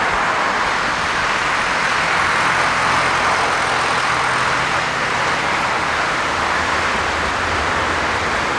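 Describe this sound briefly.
Steady jet roar of a Boeing 767-300F freighter's engines as the aircraft rolls out on the runway just after touchdown.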